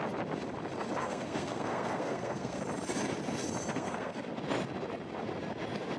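Freight train cars rolling past on the rails, a steady noise of wheels on track, with a faint high-pitched squeal for about a second midway.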